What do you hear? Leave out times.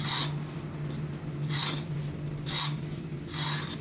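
Fork tines scraping lengthwise down the skin of a raw zucchini to score it.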